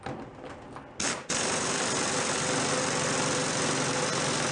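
Pneumatic impact wrench driving the oiled draw bolt of a knockout hole punch, pulling the punch through sheet steel to cut a round hole. After a few short taps, the air tool starts sharply about one and a half seconds in and runs loud and steady.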